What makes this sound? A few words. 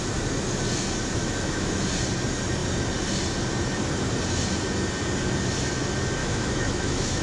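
machinery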